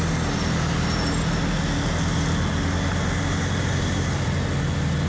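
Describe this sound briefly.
Heavy diesel engines of snow-clearing trucks with front ploughs and a towed Øveraasen sweeper unit, running loud and close.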